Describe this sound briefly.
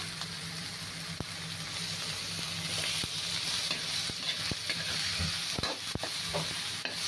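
Tomatoes, shallots and fried fish sizzling in oil in a wok while a spatula stirs and scrapes them.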